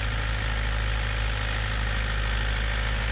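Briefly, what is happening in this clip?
Dongfeng DF-404 tractor's diesel engine running steadily under load, driving a rotary tiller through the soil.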